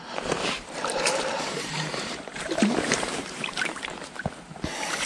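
Water splashing and sloshing unevenly as a hooked bream thrashes at the surface while being drawn in to the bank.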